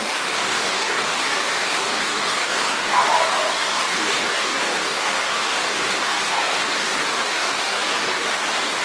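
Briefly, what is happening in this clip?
Mountain stream running over rocks: a steady rushing of water.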